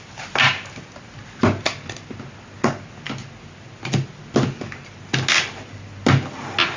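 Tarot cards being handled on a table: a string of light, irregularly spaced taps and flicks as cards are drawn from the deck and laid down.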